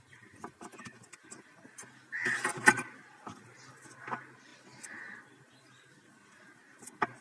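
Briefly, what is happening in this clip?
Adhesive tape being pulled from a roll and pressed down by hand: faint crackles and handling clicks.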